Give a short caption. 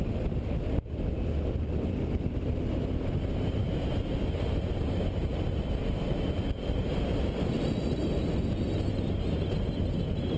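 Triumph Tiger 800 XC's three-cylinder engine running under way, with a steady rush of wind and road noise.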